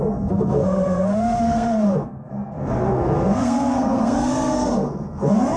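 FPV freestyle quadcopter's brushless motors and propellers whining, heard from the onboard camera, on a 6S battery. The pitch keeps sweeping up and down with the throttle, and it cuts back briefly about two seconds in and again about five seconds in.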